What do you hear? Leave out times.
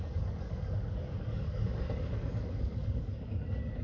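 Double-stack intermodal well cars rolling past: the steady rumble of steel wheels on rail.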